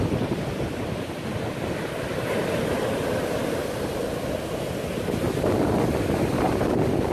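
Surf from a rough sea breaking and washing up a sandy beach: a continuous rushing that swells louder in the last couple of seconds, with wind buffeting the microphone.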